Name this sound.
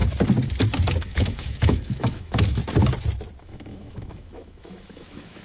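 fish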